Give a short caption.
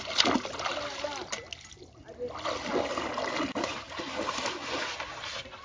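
Shallow river water splashing as a man works a trap and tools at the surface by hand.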